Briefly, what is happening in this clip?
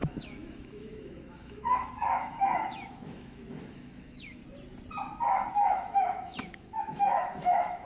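Dogs barking in quick runs of short yaps, several bursts with pauses between, while small birds chirp.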